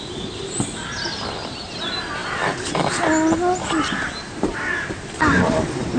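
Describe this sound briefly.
Low, indistinct human voices on and off, with birds calling in the background.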